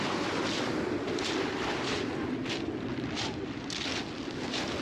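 Footsteps crunching on a beach of sea pebbles, about three steps every two seconds, over steady wind noise on the microphone and the wash of small waves at the shore.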